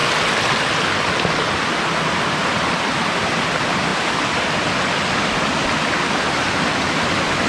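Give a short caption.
Rapids and a small waterfall rushing over bare rock: a steady, unbroken rush of water.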